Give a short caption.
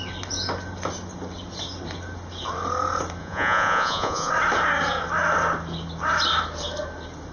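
House sparrows chirping, a constant stream of short rapid chirps that is busiest in the first two-thirds, over a low steady hum.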